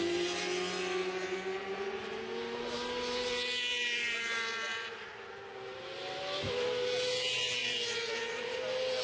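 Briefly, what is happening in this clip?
Racing motorcycle engines at high revs as bikes pass through corners, the pitch climbing and dropping several times with each gear change and throttle roll-off, swelling loudest as each bike nears and fading between.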